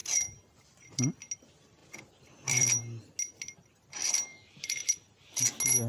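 Steel engine pushrods clinking against each other and the cylinder head as they are handled and set into place: a string of bright metallic clicks, each ringing briefly at a high pitch. Brief voices in between.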